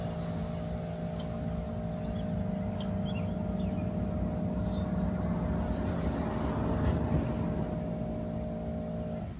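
Air-suspension onboard air compressor running with a steady hum, cutting off abruptly about nine seconds in. The tail of an air hiss dies away at the start.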